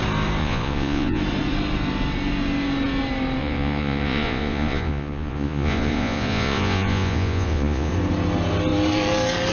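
Race car engine at high revs, heard from inside the cockpit. About halfway through, the note sags and dips briefly, then picks up again and pulls steadily.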